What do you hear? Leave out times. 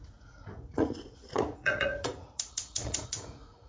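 Wooden spatula knocking and scraping against a bowl and a pot as wild rice is scraped into cold water and stirred. A scattering of sharp knocks, some ringing briefly.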